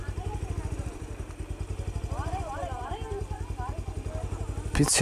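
Motorcycle engine running steadily at low revs, with even, rapid firing pulses. Faint voices come in about halfway through, and a loud voice starts near the end.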